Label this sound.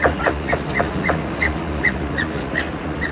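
quail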